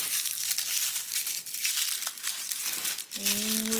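Tissue paper crinkling and rustling continuously as hands unwrap a small toy accessory from it. A voice starts near the end.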